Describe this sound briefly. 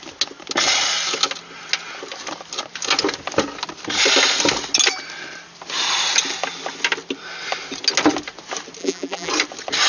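Knocking, clicking and scraping as a car battery is worked and pried loose from its tight compartment under a Smart car's floor: irregular knocks, with several rasping scrapes of the battery case rubbing against the plastic surround.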